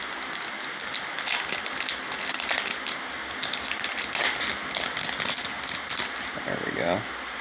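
Foil wrapper of a Topps Chrome baseball card pack being torn open and crinkled by hand, with irregular crackles as the stack of cards is slid out.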